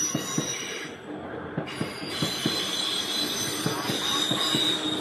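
Wheels of an East Midlands Railway diesel multiple unit squealing on the rails as it moves off, a high-pitched squeal that breaks off briefly about one and a half seconds in, over the clicking of wheels over the rail joints.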